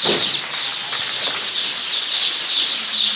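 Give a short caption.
A large flock of day-old chicks peeping all at once: a dense, steady, high-pitched chorus of short falling cheeps.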